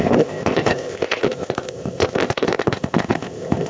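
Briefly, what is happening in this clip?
Camera handling noise on a boat.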